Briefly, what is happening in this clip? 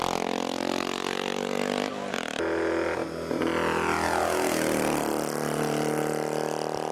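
Racing motorcycle engines revving hard and passing one after another, their pitch climbing under acceleration and dropping away as each bike goes by.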